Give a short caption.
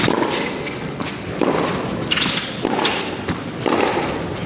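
Tennis rally.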